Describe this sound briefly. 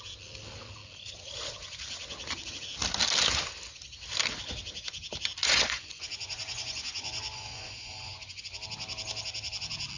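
Rustling, creaking and irregular sharp snaps of a vine binding being wrapped and yanked tight around a bundle of freshly cut wooden fence stakes, with the poles knocking and scraping.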